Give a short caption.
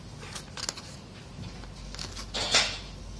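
Light plastic clicks and handling noise from a hand-held water hardness meter's casing and battery compartment being worked by hand.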